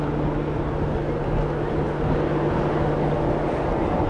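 Steady low mechanical hum with a rumble beneath it; a steady tone within the hum cuts out near the end.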